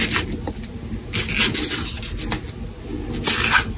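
Pokémon trading cards being slid and set down on a playmat: faint, scattered brushing and tapping strokes.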